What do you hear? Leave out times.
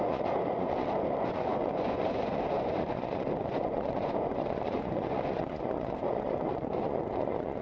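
Steady wind rush buffeting the microphone of a camera worn by a rider on a horse galloping at about 18 mph.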